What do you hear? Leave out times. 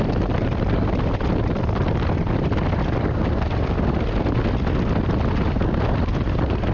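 Steady, loud wind buffeting on the microphone of a 2019 Can-Am Ryker Rally three-wheeled motorcycle cruising at highway speed, with the machine's running and road noise underneath.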